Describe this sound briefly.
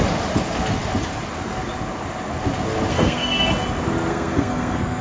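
A train passing close by, its carriages rumbling along the track.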